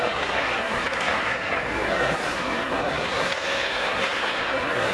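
Ice hockey game sound in an indoor rink: a steady scraping wash of skates on the ice, with a faint steady hum underneath.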